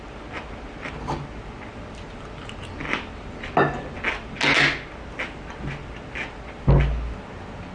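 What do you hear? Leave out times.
Metal fork clinking and scraping against a bowl of salad, with chewing between the strokes.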